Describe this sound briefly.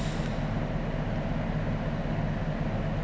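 Diesel engine of an approaching work train, running with a steady low drone.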